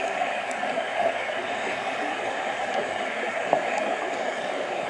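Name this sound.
scuba bubbles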